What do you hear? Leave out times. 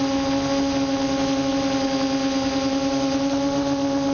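QAV400 quadcopter's 1100 kV brushless motors and propellers humming steadily, heard from the camera on board, the pitch wavering slightly up and down with throttle.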